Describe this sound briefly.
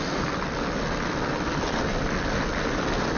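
Fat bike on studded tyres rolling along a snowy trail: a steady rumble of tyres and wind on the action camera's microphone, with scattered knocks and rattles as the bike goes over bumps.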